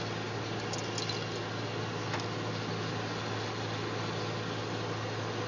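Steady low mechanical hum, with a few faint light clicks between a half and two seconds in.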